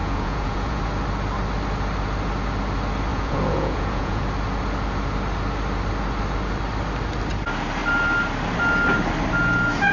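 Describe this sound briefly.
Fire engines idling with a steady low rumble.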